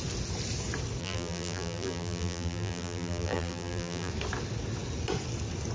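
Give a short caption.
Chicken chunks sizzling in a non-stick frying pan as a spatula stirs the spices through them, with scattered clicks and taps of the spatula against the pan.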